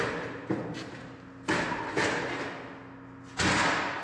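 About five heavy metal thumps and slams at uneven spacing, each ringing out for about a second: the rear radiator cover and rear door of a Bobcat S570 skid steer being closed and seated.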